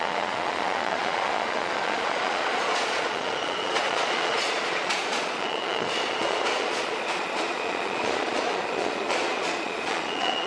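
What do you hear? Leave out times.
R160A-2 subway train pulling into an underground station, a steady loud rumble of wheels on rail.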